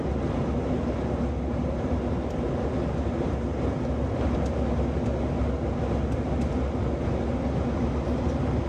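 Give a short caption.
Steady drone of an Airbus A319's jet engines and rushing air heard inside the passenger cabin during the climb after takeoff, with a low steady tone running through it.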